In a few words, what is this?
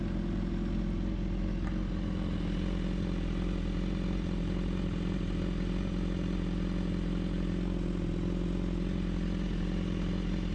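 motorcycle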